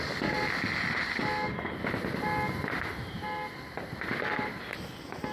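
A ground fountain firework spraying sparks with a steady hiss and scattered crackles, while a car alarm set off by the fireworks sounds a short repeating tone about once a second.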